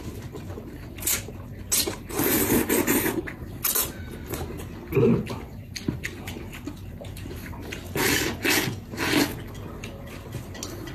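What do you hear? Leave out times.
People slurping noodles with chopsticks.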